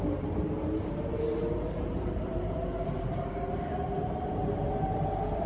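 Singapore MRT East-West Line electric train running, its motor whine rising slowly in pitch over a steady rumble as it gathers speed.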